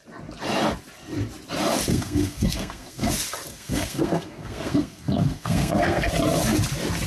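Sow grunting in short irregular bursts while rooting and rustling through straw bedding with her snout: nest-building, the sign that farrowing is near.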